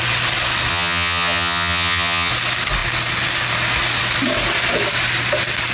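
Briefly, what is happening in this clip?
Tilapia fillets sizzling steadily as they fry in butter in a skillet.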